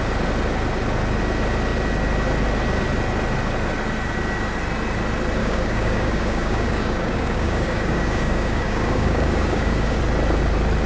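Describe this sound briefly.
Steady in-flight aircraft noise, the drone of engine and airflow heard from onboard, with a thin steady high whine over it.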